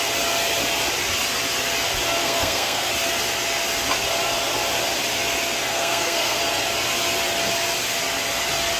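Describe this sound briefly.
WAP Wapore Up steam vacuum mop running steadily as it vacuums and mops a hard floor: an even rushing suction noise with a constant motor whine on top.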